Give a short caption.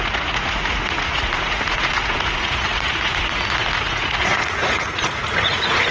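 Slices of pork belly sizzling in a stainless steel frying pan over a small wood-burning stove, a steady frying hiss with small pops.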